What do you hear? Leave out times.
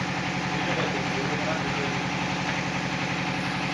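An engine runs steadily throughout with a fast, even pulse and no change in speed, and faint voices can be heard behind it.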